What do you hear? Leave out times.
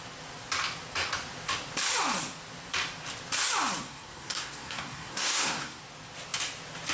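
Pneumatic impact wrench zipping bolts out of a TH400 transmission case.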